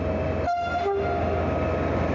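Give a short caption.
Train running along the track, heard from aboard, with several short horn blasts.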